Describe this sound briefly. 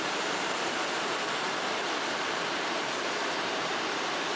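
Steady rushing hiss of a subway car's ventilation and air-conditioning running while the train stands in the station.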